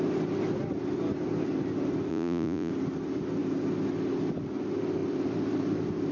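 Tour boat's engine running steadily, a constant low hum, with wind buffeting the microphone. The sound cuts in abruptly just after the start.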